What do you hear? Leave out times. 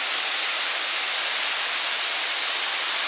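Steady rushing water, a waterfall or fast stream: an even, unbroken hiss with no distinct events.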